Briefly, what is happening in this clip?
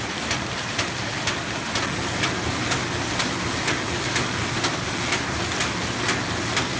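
Roll-fed paper bag making machine running at speed.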